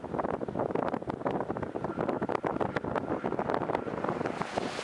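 Strong wind buffeting the camera microphone: a loud, rushing noise full of rapid crackles.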